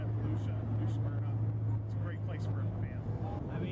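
A man speaking over a steady low engine hum, which fades out about three and a half seconds in.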